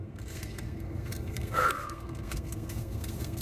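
Low steady rumble of a truck idling, heard from inside the cab, with one short higher sound about one and a half seconds in.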